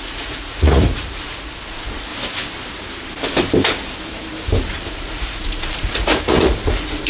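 A bundle of hot steamed dango dough in a cloth set down on a stainless steel counter with a heavy thump about a second in, followed by several lighter knocks and clatters against the steel as the cloth is opened and pulled.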